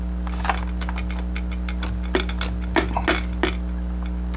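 Light, irregular plastic clicks and taps from a 10-inch vinyl Funko Pop Darth Vader bobblehead being handled while its head bobbles, with a few louder knocks about two and a half seconds in. A steady low hum runs underneath.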